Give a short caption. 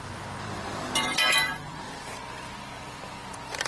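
A steel hook rod clinking and knocking against a manhole cover as it is worked into the cover and used to pry it up. Several separate sharp metallic knocks, the first with a brief ring.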